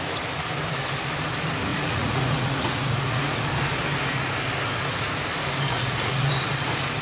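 Frog pieces sizzling in a pan of reducing turmeric-lemongrass sauce, a steady rain-like hiss, as they are turned with chopsticks. A steady low hum runs underneath.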